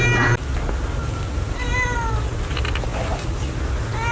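Ginger-and-white domestic cat meowing: a loud meow that cuts off abruptly about half a second in, then two shorter, fainter meows, one around two seconds in and one near the end.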